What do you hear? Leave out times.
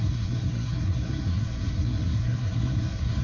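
Steady low-level electrical hum and buzz, with a few faint clicks.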